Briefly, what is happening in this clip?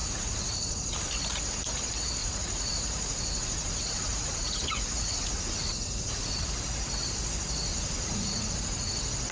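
Steady high-pitched insect chorus of crickets or similar insects.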